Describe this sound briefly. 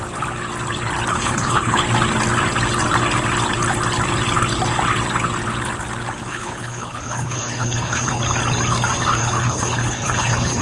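Small garden fountain running: thin streams of water falling from the rim of a plastic platter into a shallow basin below, a steady trickling and splashing.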